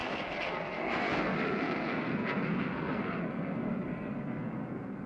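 Jet noise from the four turbofan engines of an Ilyushin Il-76 transport flying low overhead: a loud, steady rush whose higher hiss dulls over the second half.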